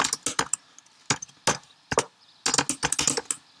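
Typing on a computer keyboard: quick keystroke clicks in short bursts, with brief pauses between the bursts.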